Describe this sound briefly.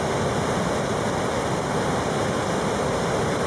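Swollen river in flood rushing through big whitewater rapids and standing waves: a steady, unbroken rush of water.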